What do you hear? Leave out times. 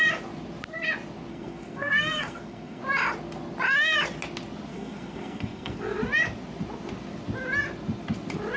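Nebelung cat meowing over and over.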